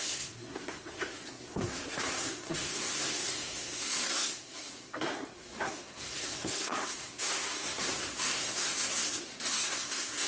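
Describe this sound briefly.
Aluminium foil crinkling and crackling as it is pressed and folded over the rim of a disposable aluminium pan, in a run of short crackles.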